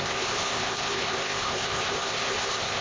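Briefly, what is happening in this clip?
Old Hahn & Kolb metal lathe running steadily, an even machine hum with a constant high tone.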